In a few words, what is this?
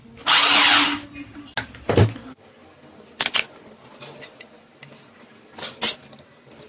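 toy motor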